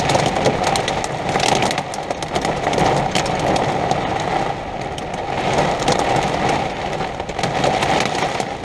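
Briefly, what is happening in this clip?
Rain and hail pelting an RV's roof and walls in a storm: a dense, steady clatter of countless small hits with sharp cracks among them.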